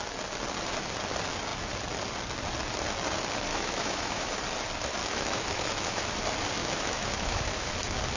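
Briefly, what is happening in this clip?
Heavy rain falling steadily, a dense even hiss of drops.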